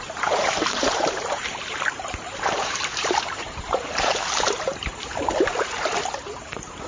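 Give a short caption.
Shallow stream trickling over stones, in uneven splashy surges.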